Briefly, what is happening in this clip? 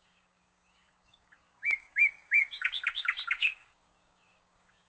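A bird singing three short phrases, each a few separate notes running into a quick trill.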